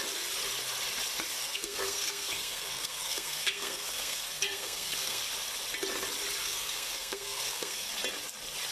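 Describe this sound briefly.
Sliced onions and cumin seeds sizzling in hot oil in a metal pot, being lightly sautéed, while a steel spoon stirs them and scrapes against the pot repeatedly.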